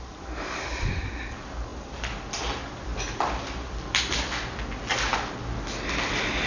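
Scattered faint clicks and knocks with soft rustling and hissy noise between them.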